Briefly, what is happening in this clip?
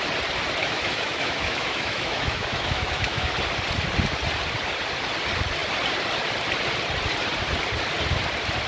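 Heavy rain pouring down onto trees and a wet paved street: a steady, even hiss.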